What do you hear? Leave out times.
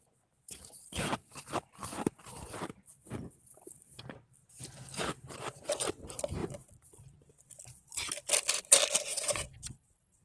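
Sonic nugget ice being chewed.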